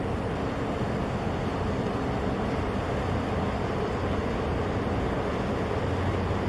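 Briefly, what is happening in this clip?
A large container ship passing close, its engines giving a steady low rumble with a faint hum under a constant wash of noise.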